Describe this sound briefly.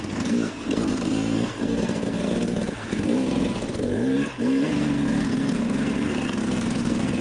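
KTM enduro dirt bike engine running and revving up and down, heard close up from the rider's position, with frequent short knocks and clatter as the bike bumps over rocks and roots.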